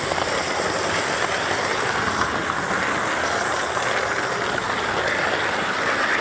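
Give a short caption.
Model train running on the layout, heard close from a camera wagon riding the track: a steady rolling rush of wheels on rail.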